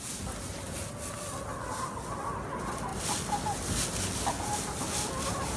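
A flock of laying hens clucking softly, short low calls coming from several birds at once.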